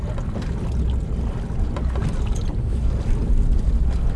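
Boat's engine running with a steady low rumble, mixed with wind and water noise, and a few brief knocks or splashes.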